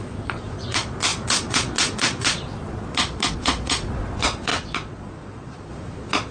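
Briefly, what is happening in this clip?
Sharp taps of a pointed hand tool on wheel patterns bedded in a sand mould, rapping them loose so they can be drawn out.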